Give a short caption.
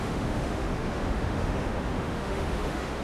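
Ocean surf.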